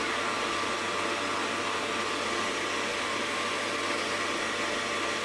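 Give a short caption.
Steady fan-like whooshing noise with a faint low mains hum.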